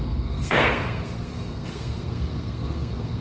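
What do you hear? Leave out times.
Rubber mallet knocking on a freshly laid ceramic floor tile.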